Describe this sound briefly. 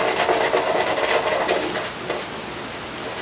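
Shaving brush working lather over a stubbled face.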